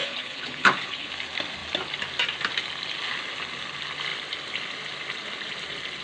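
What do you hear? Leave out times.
Chicken curry sizzling in its released oil in an aluminium pan while a spatula stirs and scrapes through the pieces.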